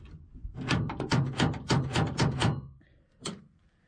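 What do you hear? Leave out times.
The freshly greased door latch and handle linkage of a 1973 GMC truck's driver door, worked over and over.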